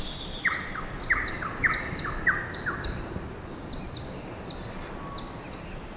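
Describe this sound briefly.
Several wild birds calling and singing.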